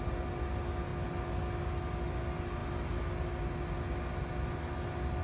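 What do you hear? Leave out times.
Steady hum of a crane's engine running as it lowers a cannon on its carriage by hook and slings, a low rumble with a few steady tones over it.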